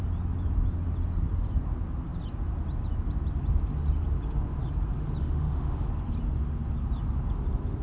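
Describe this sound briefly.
Outdoor ambience: a steady low rumble, like wind on the microphone, with many short, high bird chirps scattered throughout.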